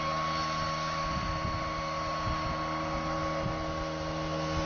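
Stihl KM130 leaf blower's small four-stroke engine and blower fan running at full speed at a steady, unchanging pitch while driving a canoe.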